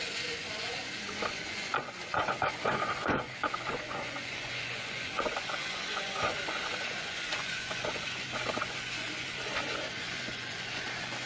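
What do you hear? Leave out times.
A quick run of sharp clicks and rattles.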